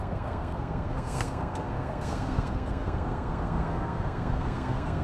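Steady low outdoor rumble, like wind buffeting the microphone, with faint traffic noise.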